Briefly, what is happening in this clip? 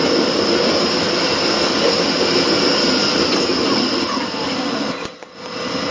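Electric tram running, heard from inside the passenger cabin: steady rumble of wheels on the rails and the running gear.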